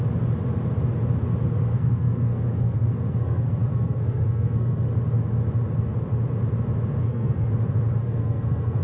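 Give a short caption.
Steady engine and tyre rumble of a car driving at speed, heard inside the cabin.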